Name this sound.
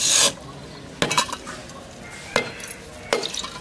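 coconut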